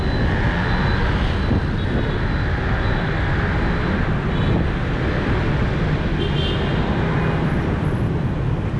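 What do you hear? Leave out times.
Steady rumble of city road traffic heard while driving, with several short vehicle horn beeps scattered through it.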